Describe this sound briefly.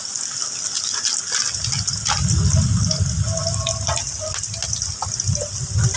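Hot cooking oil sizzling and spattering in a wok, first with battered catfish pieces deep-frying, later with chopped garlic, scallions and chili frying.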